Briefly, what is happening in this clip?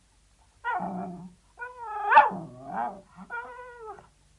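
Sealyham terrier yelping: a run of short, sharp yelps mixed with longer cries that waver in pitch, coming in bursts with brief pauses between them.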